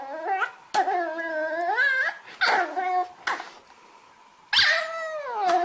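Cavalier King Charles Spaniel puppy giving a run of drawn-out whining howls that waver up and down in pitch. The loudest comes about four and a half seconds in.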